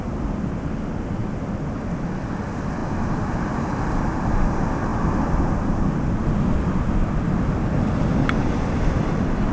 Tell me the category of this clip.
Soundscapes > Nature